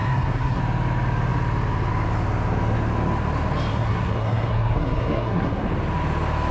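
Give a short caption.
Engine of a walk-behind double-drum roller compactor running steadily as it rolls and compacts the soil fill over foundation footings.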